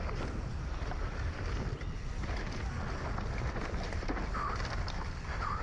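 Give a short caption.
Wind buffeting the camera microphone over the low rumble and rattle of an enduro mountain bike running fast downhill over a leaf-covered dirt trail.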